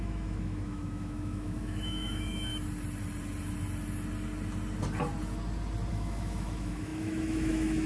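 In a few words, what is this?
backhoe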